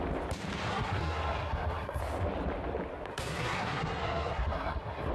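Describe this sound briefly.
Daytime fireworks: a dense barrage of many overlapping aerial shell bursts over a low rumble.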